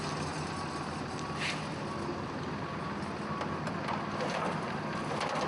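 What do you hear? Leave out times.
A vehicle engine running steadily under a repeating high-pitched beep, typical of a reversing alarm.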